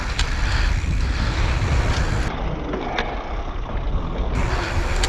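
Steady rumble of wind on the microphone while riding a mountain bike over a dirt track, with tyre noise and a few light clicks from the bike.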